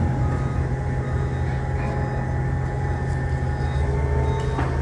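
Heavy construction machinery engine running steadily: a low, even drone with a faint steady whine above it.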